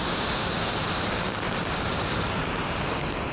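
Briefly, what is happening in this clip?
Twin Dream RC model plane's twin electric motors, heard from an onboard camera.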